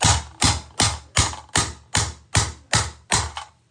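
A steady run of nine sharp knocks, about two and a half a second, each fading quickly, stopping abruptly near the end.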